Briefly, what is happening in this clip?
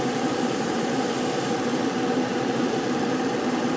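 Genmitsu diode laser cutter running a cut through 3 mm plywood, giving a steady machine hum with a few even tones.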